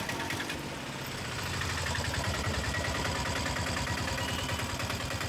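Auto-rickshaw engine running with an even pulsing beat as the three-wheeler drives along the street.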